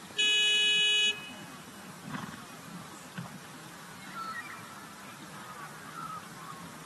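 A single horn blast just under a second long: one steady pitched tone that starts and stops abruptly. Faint bird chirps follow over a quiet outdoor background.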